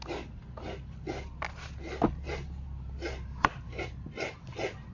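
Kitchen knife slicing through raw squash and striking a wooden cutting board, a steady rhythm of cuts about three a second.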